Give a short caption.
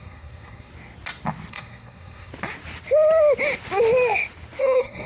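Infant about four months old cooing and babbling.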